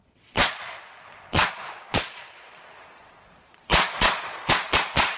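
Suppressed AR-15 rifle firing. Three single shots come about a second apart, then a rapid string of about seven shots, each a sharp crack with a short trailing echo.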